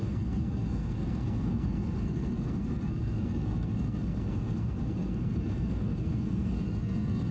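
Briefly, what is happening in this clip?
Cabin sound of a Boeing 737-800's CFM56-7B engines at takeoff power through the takeoff roll, liftoff and initial climb. It is a loud, steady low rumble with several steady whining tones over it.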